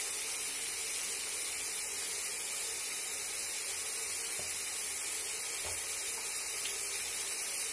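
Onion, garlic and ginger paste frying in oil in a wok, a steady sizzling hiss, with a couple of faint taps of the wooden spatula in the middle.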